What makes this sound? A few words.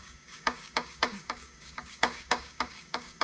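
ratchet wrench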